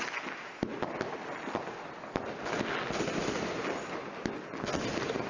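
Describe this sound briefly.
Many fireworks and firecrackers going off at once.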